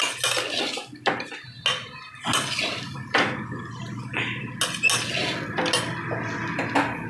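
Metal spoon stirring poha in a steel pot, scraping and clinking against the pot's side in a string of irregular clicks and short scrapes.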